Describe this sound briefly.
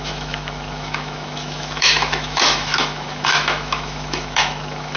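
Irregular sharp clicks and knocks of the hard plastic parts of a reverse light switch being handled and pressed into place during reassembly, coming in loose clusters.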